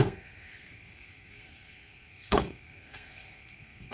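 Two short knocks about two and a half seconds apart as paint-filled plastic cups are flipped upside down and set down onto a stretched canvas.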